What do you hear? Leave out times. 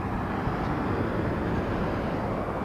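Motor vehicle noise beside a road.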